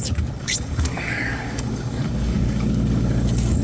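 Evinrude 115 outboard motor running steadily as a low hum that grows louder about halfway through. A few sharp clicks come near the start.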